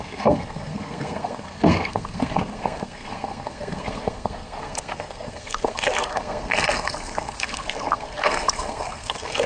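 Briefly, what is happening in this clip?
Canoe paddling on calm river water.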